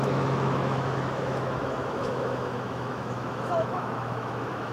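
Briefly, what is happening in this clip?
Motor vehicle noise from nearby traffic: a steady engine hum under tyre rush.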